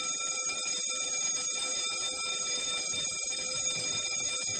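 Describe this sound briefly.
Fire alarm bell, set off at a wall call point, starts suddenly and keeps ringing loudly and steadily.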